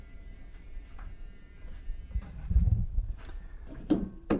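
Low buzzing hum under the hood, with a few clicks and knocks toward the end as the air cleaner lid is handled.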